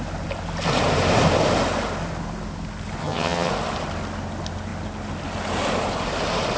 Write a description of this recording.
The beach here faces open sea. Bu the waves bring in all the leftovers the city of Istanbul couldn digest. The peaceful sound of a beach plastered with old floor tiles and irrecognizable plastic fragments of the worlds daily diet.